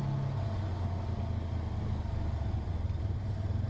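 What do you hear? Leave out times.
Polaris RZR 900S side-by-side's engine running steadily under throttle on a dirt trail, heard from inside the cab.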